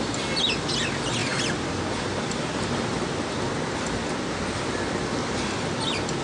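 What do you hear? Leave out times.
Budgerigars chirping.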